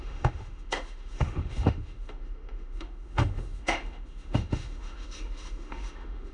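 Handling noises: rubbing with about seven sharp knocks spread through, over a steady low hum.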